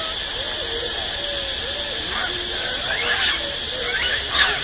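Macaques calling in the trees: two short rising squeals, about three and a half and four and a half seconds in, with soft low wavering calls throughout, over a steady high hiss.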